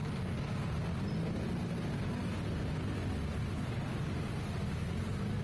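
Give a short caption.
Busy road traffic: motor scooters, cars and light trucks run and pull away past each other over a continuous bed of engine and tyre noise.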